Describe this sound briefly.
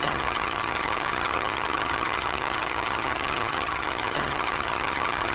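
A small motor runs steadily with an engine-like drone, a whirring hum over a low throb.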